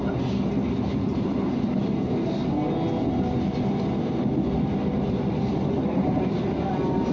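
Steady running noise of the KA Sancaka passenger train moving along the track, heard from inside the carriage: a continuous low rumble of wheels on rail with faint clicking.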